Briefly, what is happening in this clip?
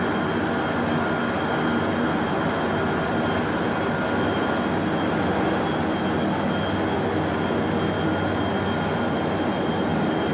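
A 3200 mm copy-paper making machine running: a loud, steady industrial din of turning rolls, cylinders and drives, with a thin steady whine above it.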